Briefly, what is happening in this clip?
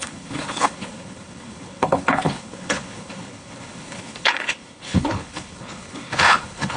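Small objects being handled and set down close to the microphone: scattered sharp clicks and knocks, a few at a time.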